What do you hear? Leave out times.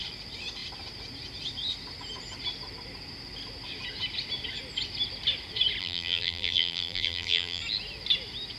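Many wild birds chirping and calling in short, overlapping notes over a steady high-pitched drone.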